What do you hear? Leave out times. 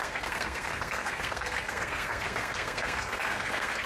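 Audience applauding.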